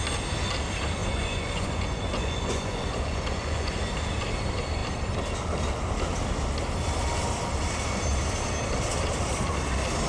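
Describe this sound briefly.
Mixed freight train of tank cars, hoppers and autoracks rolling past: a steady rumble of steel wheels on rail, with thin high wheel squeals coming and going over it.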